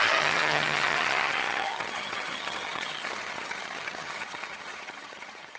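Studio audience applauding, loud for about two seconds and then fading out.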